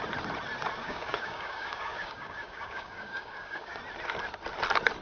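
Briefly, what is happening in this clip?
Mountain bike riding a dry dirt singletrack.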